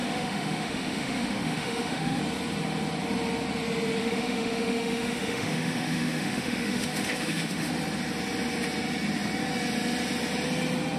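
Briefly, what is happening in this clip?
Hyundai Robex wheeled excavator's diesel engine running steadily under working load while the boom and bucket dig and lift earth, its pitch wavering slightly as the hydraulics take up the load.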